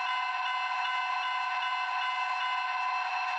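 Model diesel locomotive's DCC sound decoder playing a diesel engine idle through its small onboard speaker: a steady, thin buzzing drone with nothing deep in it.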